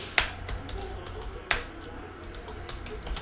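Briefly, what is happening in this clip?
Typing on a computer keyboard: an irregular patter of key clicks, with a few sharper, louder strikes among them.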